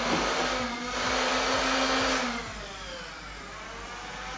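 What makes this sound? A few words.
Nerf blaster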